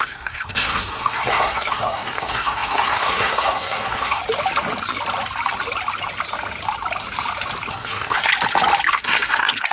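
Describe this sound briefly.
Water pouring steadily from a stone spout into a stone basin, with splashing and dripping as tomatoes are washed in it. The level jumps up and down abruptly a few times.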